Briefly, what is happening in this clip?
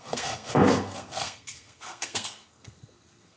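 Rapid hammer blows on wood, knocking the joints of a wooden chair frame together.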